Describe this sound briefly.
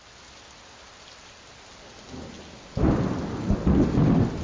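Thunderstorm: steady rain.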